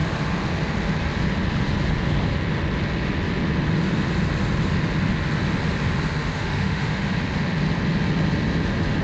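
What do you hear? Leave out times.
Paramotor engine and propeller running steadily in flight, with rushing air on the microphone.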